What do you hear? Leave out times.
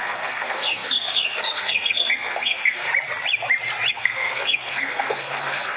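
Many small birds chirping and chattering continuously, a dense overlapping flock of short squeaky calls.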